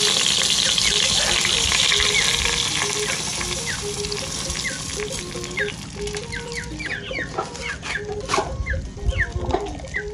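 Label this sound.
chicken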